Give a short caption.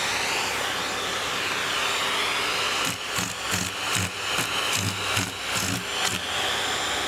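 Vacuum cleaner running with its hose nozzle held against a cat's paws and face. The motor's whine drifts up and down in pitch, and the sucking sound flutters and sputters in stretches as the nozzle is covered and uncovered.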